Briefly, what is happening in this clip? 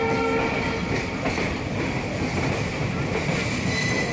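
Two passenger trains running side by side on parallel tracks.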